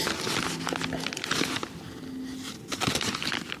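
A plastic snack packet of beef jerky crinkling and rustling in the hands, a quick run of irregular crackles as it is handled and opened.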